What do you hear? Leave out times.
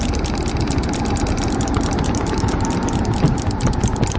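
Strong wind rushing and rumbling, with fast irregular clicking throughout.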